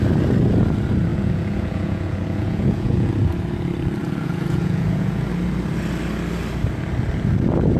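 Motor scooter engine running steadily at riding speed, with wind buffeting the microphone, heaviest near the end.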